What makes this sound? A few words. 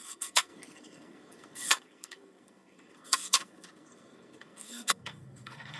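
hand tools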